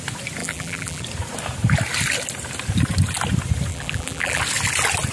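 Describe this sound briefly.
Footsteps wading through shallow water over soft mud, an uneven series of splashing steps with low thuds, some coming close together.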